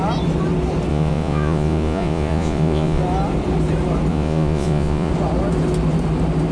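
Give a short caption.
Airbus A319 cabin noise while the jet taxis: the engines' steady hum and low rumble, with two constant tones. Passengers' voices can be heard faintly over it now and then.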